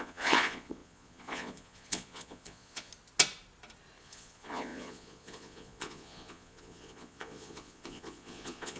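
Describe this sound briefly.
Handling noise of an insulated 10-gauge copper ground wire being pulled and fed along a sheet-metal wireway: scattered clicks and taps of wire and hand against metal.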